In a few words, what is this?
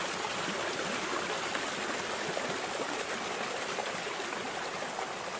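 stream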